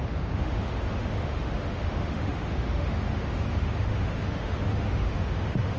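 Steady rushing noise of moving water, with a brief low bump a little before the end.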